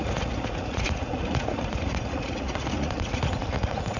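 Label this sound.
golf cart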